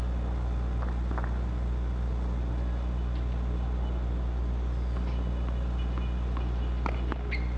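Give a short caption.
A steady low hum with evenly spaced overtones runs throughout, unchanging in level.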